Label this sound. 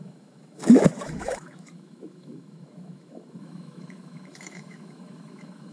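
water splash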